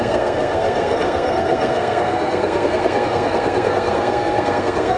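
Baby Lock Joy sewing machine sewing a straight stitch through fabric, motor and needle running smoothly at a steady speed. It picks up speed briefly at the start and stops suddenly at the end.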